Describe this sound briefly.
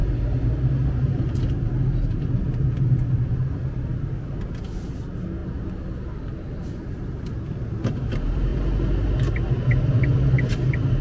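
Low, steady rumble of a car's engine and road noise heard from inside the cabin in slow traffic.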